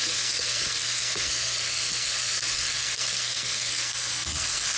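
A finely minced mix of onion, garlic, ginger and hot chili sizzling steadily in hot oil in a frying pan, with a few faint clicks.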